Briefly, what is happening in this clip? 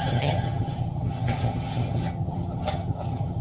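Handling noise as a scoped hunting rifle is slid into a padded soft gun case: light fabric rustling and a few small knocks.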